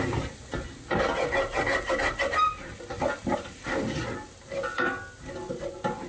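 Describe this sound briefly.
Wooden spoon stirring and scraping diced vegetables in a stainless steel pot, with a light sizzle of frying underneath. The strokes come irregularly.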